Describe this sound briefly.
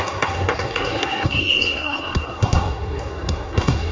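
Volleyball play in an echoing gymnasium: players shouting calls and the sharp slaps of hands hitting the ball.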